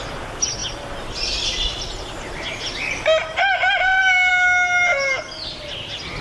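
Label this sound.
rooster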